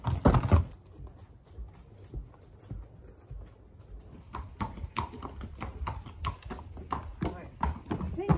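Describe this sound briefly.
Horse passing dung onto a concrete yard.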